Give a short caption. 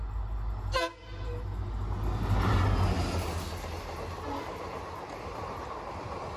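Indian Railways WDP4D diesel-electric locomotive.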